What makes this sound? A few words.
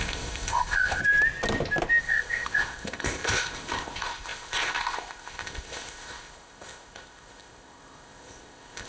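whistling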